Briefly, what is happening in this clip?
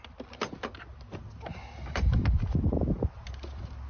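Tools and small hard items knocking and clicking as they are handled and packed back into a box.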